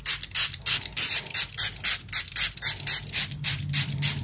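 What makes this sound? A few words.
clicking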